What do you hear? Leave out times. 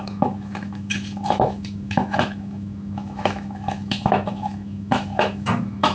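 Silicone spatula stirring and scraping a foamy slime mixture of glue and shaving foam round a bowl, in uneven strokes with short pauses, as the boric-acid activator just added is worked in.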